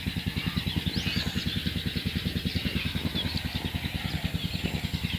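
Belarus 510 tractor's diesel engine running steadily with a fast, even beat, with faint high chirps over it.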